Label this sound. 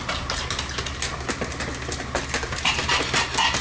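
dog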